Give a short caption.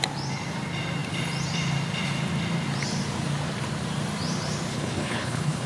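Outdoor ambience.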